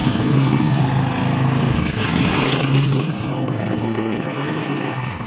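A motor vehicle's engine humming steadily, with a rush of hiss swelling in the middle, fading out near the end.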